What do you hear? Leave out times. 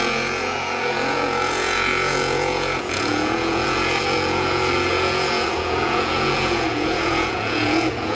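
Car engine revving hard during a tire-smoking burnout, its pitch swelling and dropping again and again.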